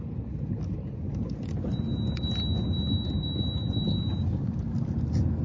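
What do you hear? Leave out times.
Vehicle driving on a dirt road, heard from inside the cab.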